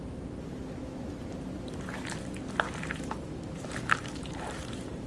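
Hand in a plastic glove mixing marinated tilapia pieces with cornstarch in a bowl: soft, irregular wet squishing and small crackles, starting about two seconds in.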